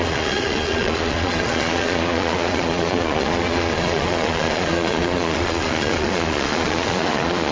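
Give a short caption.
A mixed freight train's cars (hoppers, tank cars and boxcars) rolling steadily past at close range: a continuous rumble of steel wheels on rail, with faint steady squealing tones running through it.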